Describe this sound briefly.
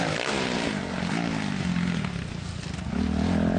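Motocross dirt bike engine revving and shifting as it laps a dirt track, its pitch rising and falling with the throttle.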